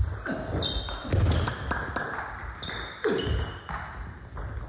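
Table tennis rally: the ball clicks and pings off bats and the table many times in quick irregular succession, with a couple of heavier thuds, about a second and three seconds in, from the players' feet on the hall floor.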